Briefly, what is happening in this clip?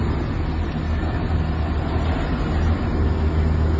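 BMW M5's twin-turbo V8 running loud and steady while the car drives, heard from inside the cabin with road noise.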